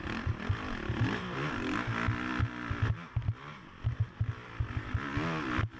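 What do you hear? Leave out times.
Onboard sound of an off-road racing engine revving hard and dropping back over and over across a rutted dirt track. Frequent thumps and knocks from the bumps run through it.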